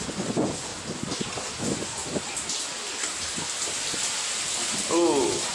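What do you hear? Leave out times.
Water of the Staubbach Falls falling and spraying near a rock tunnel.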